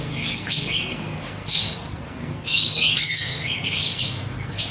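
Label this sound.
budgerigar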